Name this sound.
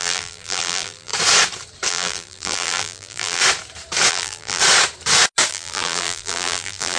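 scraping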